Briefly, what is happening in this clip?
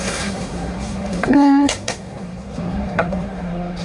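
A metal spoon scrapes and clinks against a thin aluminium ramen pot as the last of the noodles are scraped out and eaten, with a few dish knocks.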